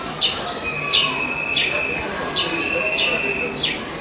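A bird calling over and over. Each call is a quick falling note that runs into a short, steady, high whistle, coming roughly every half second.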